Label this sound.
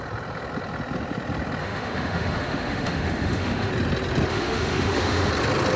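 truck engine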